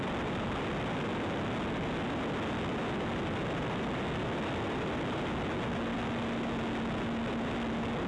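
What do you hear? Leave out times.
Steady rush of wind and propeller noise heard from a camera riding on a flying model Zivko Edge 540 aerobatic plane. A faint hum from the motor comes and goes through it.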